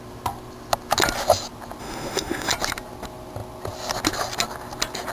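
Handling noise from a handheld camera being moved: about ten sharp, irregular clicks and knocks, the loudest cluster a little over a second in.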